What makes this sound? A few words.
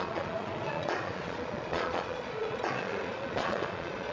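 weight stack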